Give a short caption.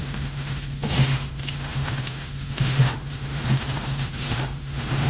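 Dry, crumbly powder and soft chunks crushed and rubbed between bare hands over a bowl, with irregular soft crunches and a steady hiss of powder sifting down.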